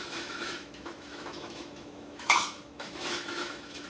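Ice cubes clinking and clattering into a drinking cup from an ice machine, with one louder clatter about two and a half seconds in, over a faint steady low hum.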